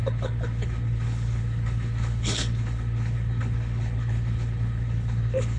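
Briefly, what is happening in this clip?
A cat gives a quick run of about eight short chirping calls, falling slightly in pitch, over a steady low hum.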